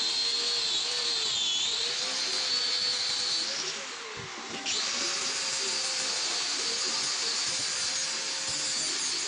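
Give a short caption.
Angle grinder grinding the rusty steel of an old axe head: a steady high motor whine over a gritty hiss.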